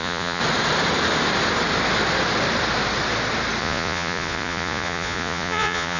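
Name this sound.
floodwater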